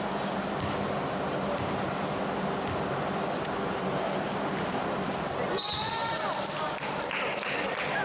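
A basketball bouncing on a hardwood gym floor, a knock about once a second as a player dribbles before a free throw, over the steady hum and murmur of a large gym hall. A few short squeaks near the end, from sneakers on the court as the players move.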